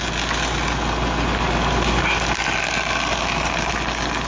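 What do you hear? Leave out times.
Hydraulic vertical-spindle stump grinder (Rotor attachment) chewing into a tree stump.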